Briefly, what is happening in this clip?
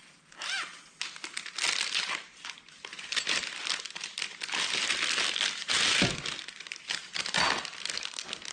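Clear plastic parts bags crinkling and rustling as they are handled and opened, irregular and crackly, with a few knocks from parts or the bag hitting the bench.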